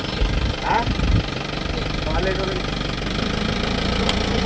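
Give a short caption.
A vehicle engine idling steadily.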